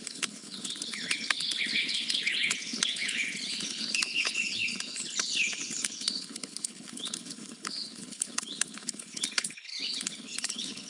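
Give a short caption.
Wood campfire crackling with frequent sharp pops and snaps, with birds chirping and trilling in the background.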